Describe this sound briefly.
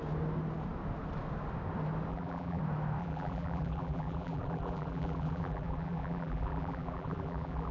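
Car driving, heard from inside: a steady engine hum that shifts up and down in pitch, over road rumble.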